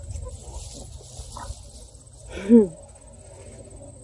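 Redbone coonhound puppy giving one short whining yelp about two-thirds of the way through, its pitch rising then falling. A steady high insect trill runs underneath.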